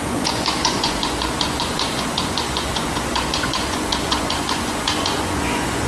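A quick series of light, sharp clicking taps, about four or five a second, that stop about five seconds in, over a low steady hum.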